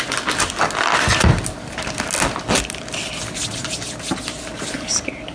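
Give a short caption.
Plastic packaging of a gingerbread house kit crinkling as its pieces and wrappings are handled, in irregular crackles.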